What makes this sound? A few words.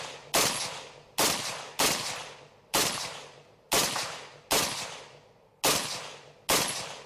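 rifle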